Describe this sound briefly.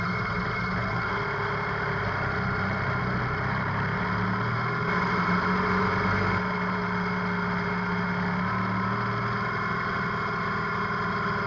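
Motorcycle engine running steadily at a low, even pace, heard from a camera mounted on the bike, with three brief louder moments.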